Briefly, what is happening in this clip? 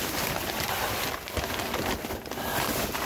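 Plastic vapor barrier sheeting crinkling and rustling under a person crawling across it, in irregular surges.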